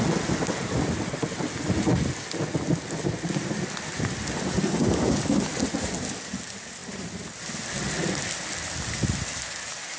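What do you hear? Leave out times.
Heavy rain falling steadily.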